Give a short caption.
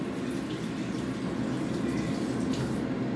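A few light clinks of eating utensils against dishes.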